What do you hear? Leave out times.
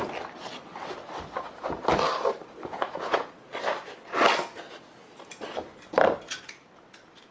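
Packaging of a boxed CPU cooler being handled and unpacked: irregular scrapes, rustles and small knocks.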